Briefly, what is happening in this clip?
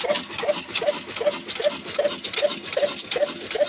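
Old single-cylinder stationary diesel engine running at slow speed.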